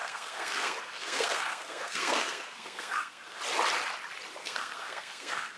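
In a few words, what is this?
footsteps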